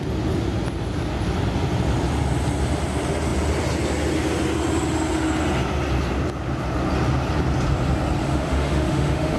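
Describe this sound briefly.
Heavy diesel trucks running past close by in steady road traffic: a continuous engine drone and tyre rumble.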